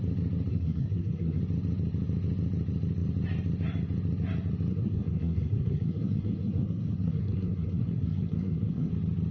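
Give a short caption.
Benelli TNT 249S's 249 cc parallel-twin engine idling steadily through an aftermarket custom exhaust, holding one even pitch with no revs.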